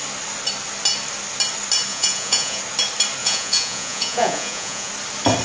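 A spoon clinking and scraping against a ceramic plate, a quick run of a dozen or so sharp clinks, as food is knocked off the plate into a frying pan, over a faint sizzle from the pan.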